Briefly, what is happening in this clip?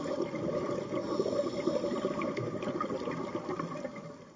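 Scuba regulator breathing heard underwater: long bursts of bubbling exhalation alternating with the hiss of inhalation, repeating over several breaths.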